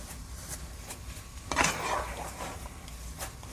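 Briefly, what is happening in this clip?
Plastic rice-cooker paddle stirring and folding a thick, sticky rice and coconut-milk mixture in a metal pot: soft scrapes and squelches with a few sharp clicks against the pot.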